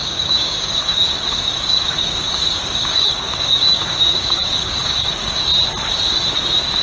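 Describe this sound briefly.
Insects in tropical forest, singing in one steady, high-pitched, unbroken drone.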